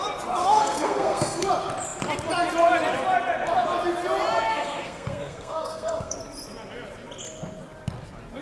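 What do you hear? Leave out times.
Live futsal play on an indoor court: the ball being kicked and bouncing on the wooden floor.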